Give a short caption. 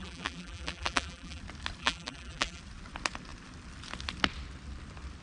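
Open burn pile of garbage, scrap boards, cardboard and paper, crackling with many sharp, irregular pops over a low steady rumble.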